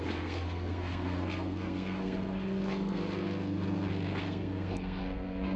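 Propeller engine of a Sukhoi aerobatic plane in flight, a steady loud drone whose tone shifts about four and a half seconds in.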